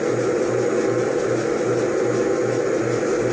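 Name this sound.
hum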